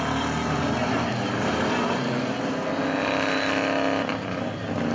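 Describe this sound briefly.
Off-road 4x4 engine running hard under load as the vehicle drives across the dirt course, a steady, throaty note over a gritty haze.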